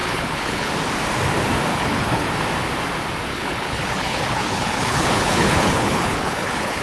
濱海林蔭大道, Xinwu Dist., Taoyuan City - Late at night on the beach
Late night beach, Sound of the waves, Zoom H2n MS+XY